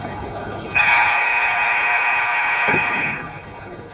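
Gymnasium scoreboard buzzer sounding one long steady blast of about two seconds, starting abruptly about a second in and dying away in the hall.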